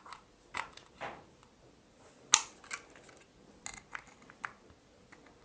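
Light clicks and scrapes of plastic as the opened housing and circuit board of an LED bulb are handled, with one sharp click about two and a half seconds in.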